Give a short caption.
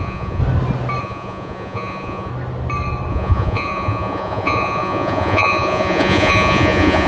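Sound Transit Sounder commuter train approaching and passing.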